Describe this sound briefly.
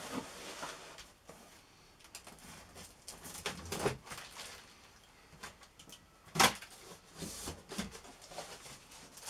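A large cardboard box being handled and opened on a wooden workbench: irregular bumps, scrapes and rustles of cardboard.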